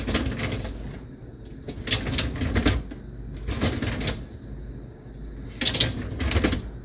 Sound effects > Objects / House appliances
DRWRMisc-Samsung Galaxy Smartphone, MCU Dishwasher Drawer, Slide Open, Close Nicholas Judy TDC
A dishwasher drawer sliding open and closed.
close, dishwasher, drawer, foley, open, Phone-recording, slide